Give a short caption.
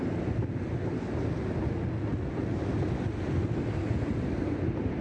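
Steady wind rumbling on the microphone over the continuous rush of surf breaking on a sandy beach.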